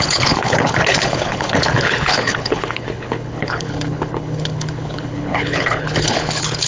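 Dry vines and brush crackling and rustling as they are brushed aside, a run of irregular sharp clicks that thins out midway and returns near the end, over a faint steady low hum.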